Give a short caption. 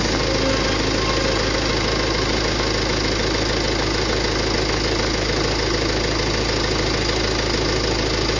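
Suzuki Grand Vitara's 1.9 DDiS four-cylinder turbo-diesel idling steadily, left running so that air can be bled out of the cooling system as it is topped up with coolant.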